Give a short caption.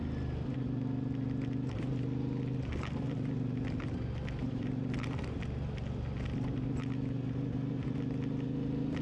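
CFMoTo 450MT's parallel-twin engine running while the motorcycle is ridden, its pitch shifting up and down several times with throttle and gear changes. Scattered short clicks sound throughout.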